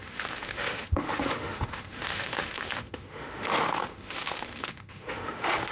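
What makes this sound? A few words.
sand cement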